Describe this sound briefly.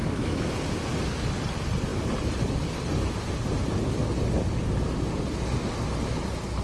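Steady wind buffeting the microphone over choppy sea water, with a coast guard patrol boat's engine running under it as the boat manoeuvres.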